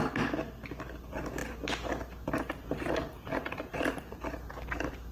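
Metal spoon stirring melted butter spread in a plastic tub: quick, irregular clicks and scrapes of the spoon against the tub's sides and bottom.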